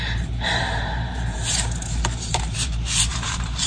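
Oracle cards being handled: a soft rustle of card stock sliding, then a few light clicks as cards are turned and set down, over a steady low hum.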